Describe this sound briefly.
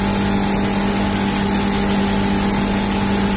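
Steady electrical hum with a hiss, unchanging throughout, with no bird calls or other events.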